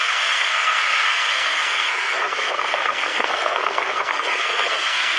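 Typhoon-force wind and driving rain making a loud, steady rush.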